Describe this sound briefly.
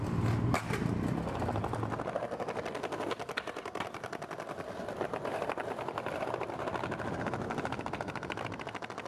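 Skateboard wheels rolling over stone paving, with sharp clacks now and then as the board is popped and lands.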